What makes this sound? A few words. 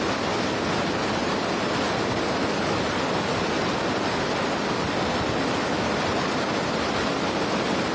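stream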